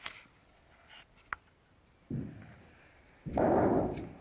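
Handling noise: a few light clicks, then two loud rustling bursts about two and three and a half seconds in, the second the loudest and fading over about a second.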